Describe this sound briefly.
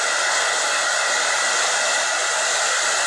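Handheld hair dryer running steadily, a rush of air with a constant whine, blowing on a wet dog's coat after a bath.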